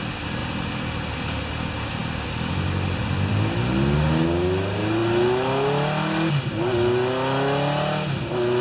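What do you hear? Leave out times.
Honda CB750F air-cooled inline-four, fitted with Keihin CR-M29 carburetors, running on a chassis dynamometer during carburetor setting.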